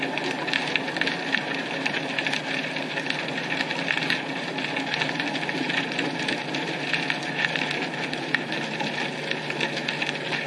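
Underwater ambience picked up by a camera on the seabed: a steady hiss thick with fine, fast crackling, over a faint low hum.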